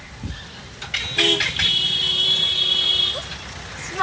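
A vehicle horn in street traffic: a short toot about one and a half seconds in, then a steady honk held for about a second and a half.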